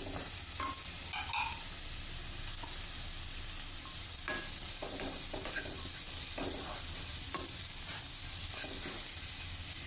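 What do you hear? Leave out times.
Onions, green chillies and capsicum sizzling in a nonstick kadai while a wooden spatula stirs them, with frequent short scrapes and taps against the pan.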